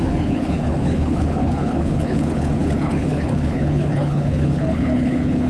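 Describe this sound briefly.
Bus engine and cabin noise heard from inside a moving bus: a steady low drone.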